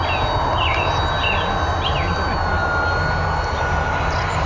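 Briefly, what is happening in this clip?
Electric motor and propeller of an FMS 1500mm Cessna 182 RC plane whining steadily in flight, the pitch sliding slowly lower as it comes in on its landing approach. A few short high chirps, like birds, sound over it.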